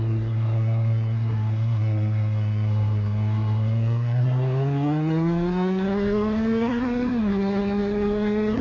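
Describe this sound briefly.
Suzuki Bandit 650's inline-four engine through an aftermarket Black Widow exhaust, accelerating through the gears.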